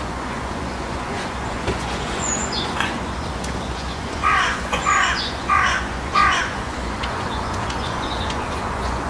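A bird calling four times in quick succession, the calls about two-thirds of a second apart, with a few faint high chirps from small birds before and after.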